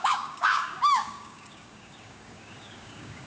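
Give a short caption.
Chimpanzee pant-hoot.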